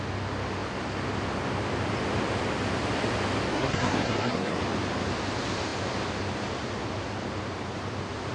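Steady outdoor rushing noise that swells slightly in the middle, with a faint low hum underneath.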